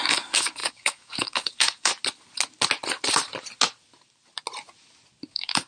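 Tarot cards being handled and shuffled by hand: a run of quick, irregular card snaps and rustles for about four seconds. Then a pause, and near the end one sharp snap as a card is laid down on the table.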